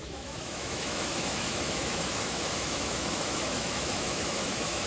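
Steady rushing noise of falling water, which sets in about half a second in and holds even.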